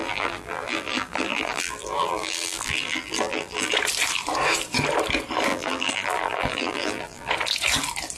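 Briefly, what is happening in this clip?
Close-miked slurping and chewing of instant noodles: wet sucking, smacking and squelching mouth sounds in a dense, continuous stream.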